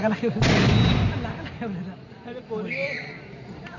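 A single loud bang about half a second in, dying away over about a second, with voices around it.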